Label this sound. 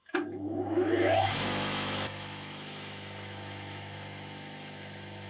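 bench polisher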